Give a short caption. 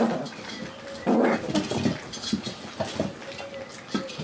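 Vizsla puppies feeding from a shared steel pan: many small clicks, knocks and scrapes of muzzles and paws against the metal, with a couple of louder knocks. Faint short whimpers recur throughout.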